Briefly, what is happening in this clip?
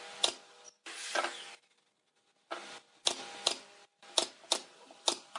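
Pneumatic brad nailer firing single shots into pine blocks, heard in short cuts with silent gaps between them.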